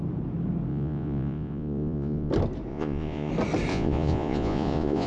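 A steady low rumble, then about two and a half seconds in a sharp clack as a Jeep's door is opened, followed by scattered clicks and rustling as someone climbs into the seat.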